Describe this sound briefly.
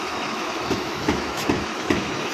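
BharatBenz sleeper coach's diesel engine idling steadily.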